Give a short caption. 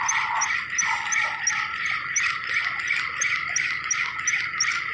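Spinning reel being cranked at a steady pace to retrieve a lure.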